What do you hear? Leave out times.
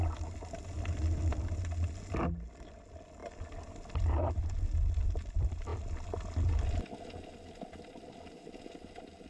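Underwater sound picked up by a diver's camera: muffled water noise with a steady hum throughout.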